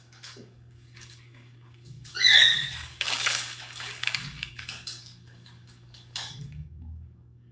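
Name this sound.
macaw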